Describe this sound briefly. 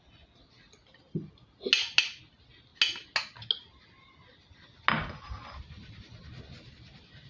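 Flour being sifted through a stainless steel sieve over a plastic bowl.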